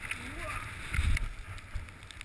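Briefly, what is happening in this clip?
Skis hissing through deep powder snow, a rush that swells and fades with each turn, dotted with sharp clicks.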